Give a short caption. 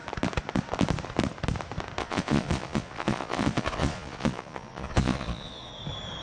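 Starmine fireworks barrage: shells bursting in rapid, overlapping bangs.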